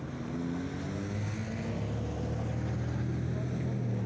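A motor vehicle's engine running close by and accelerating, its pitch rising over the first two seconds, over a steady low engine hum that grows louder.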